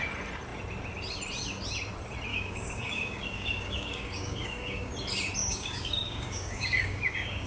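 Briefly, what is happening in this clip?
Wild songbirds chirping and singing continuously, many short high calls and trills overlapping, over a steady low hum.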